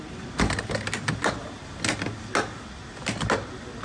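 Hard plastic rifle case being shut: the lid knocking down and its latches snapping closed, a scatter of sharp clicks and knocks, some in quick pairs.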